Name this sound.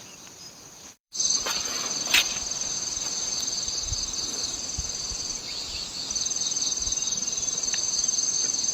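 insects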